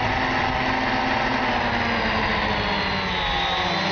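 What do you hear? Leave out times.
DJI Phantom 2 quadcopter's electric motors and 9-inch carbon-fibre propellers whining steadily in flight, heard from on board the drone.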